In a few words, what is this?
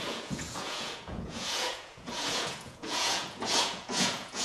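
drywall tool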